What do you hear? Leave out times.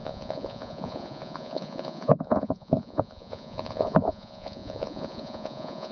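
Muffled underwater sound from a GoPro inside a submerged crab trap.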